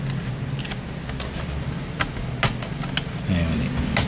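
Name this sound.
laptop cover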